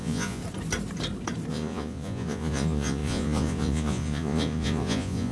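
Pony pulling a two-wheeled cart at a walk on a dirt track: irregular hoofbeats and rattling clicks from the cart and harness over a steady low rumble of the wheels on the ground.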